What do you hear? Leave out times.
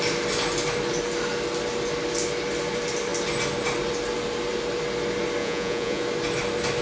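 CNC machining centre drilling a metal flange under flood coolant.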